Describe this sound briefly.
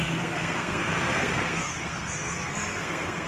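Small birds chirping in short, high, repeated notes over a steady hum of road traffic.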